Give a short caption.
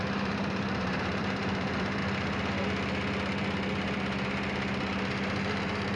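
Boat engine running steadily at an even speed: a loud, unchanging drone with a strong low hum.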